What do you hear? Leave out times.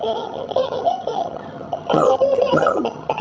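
A woman laughing and giggling in high-pitched, wavering runs, with a few sharp smacks or clicks in between.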